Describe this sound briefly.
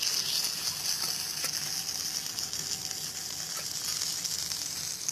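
Beef steaks sizzling in their fat on a flat steel teppanyaki griddle.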